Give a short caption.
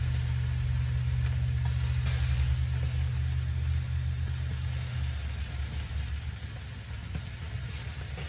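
Charcoal briquettes burning in a grill, hissing and crackling steadily with scattered small pops.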